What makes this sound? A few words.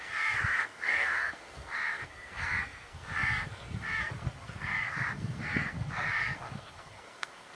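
bird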